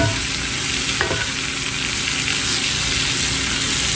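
Sausage, potatoes, bell peppers and onions sizzling steadily in a cast-iron skillet while a wooden spoon stirs through them, with two brief scrapes of the spoon in the first second and a half.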